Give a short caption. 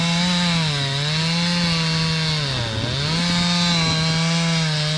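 Two-stroke chainsaw running at full throttle and cutting into a tree trunk, its pitch sagging and recovering as the chain bites.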